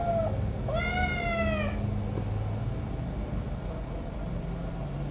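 Kitten meowing twice, a short cry at the start and a longer falling meow about a second in, as its swollen, sprained paw is held; the paw hurts when touched.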